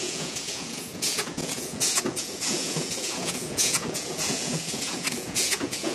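Automatic blister packing machine running, a steady mechanical clatter broken by short, sharp strokes every second or two as its forming and sealing stations cycle.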